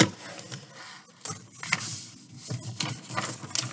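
Sheet of paper being handled and rustled, with scattered light clicks and taps and one sharper click just after the start.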